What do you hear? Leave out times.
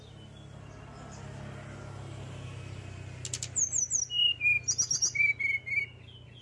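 Brown-chested jungle flycatcher singing from its cage.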